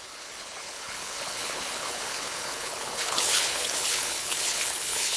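Yogurt sizzling in hot oil as it is poured over fried onion and spice masala in a pan and stirred in with a spatula; the sizzle grows steadily louder.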